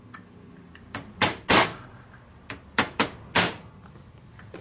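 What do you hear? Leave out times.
Hand hammer striking steel parts.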